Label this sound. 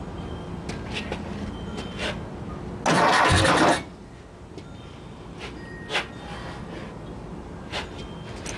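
car engine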